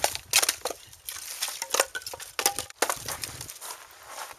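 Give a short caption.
Split firewood logs being pulled off a woodpile and tossed aside: a run of irregular wooden knocks, clunks and scrapes.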